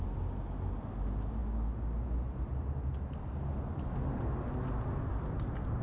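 Wind rumbling on the microphone and tyre and road noise from a bicycle riding in city traffic, with scattered light ticks.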